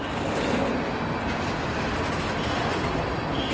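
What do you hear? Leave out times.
Loaded freight cars of a CSX manifest train rolling slowly past, a steady noise of steel wheels running on the rails with light rattling of the car bodies. The cars are being shoved in reverse into the yard, with the locomotives out of earshot.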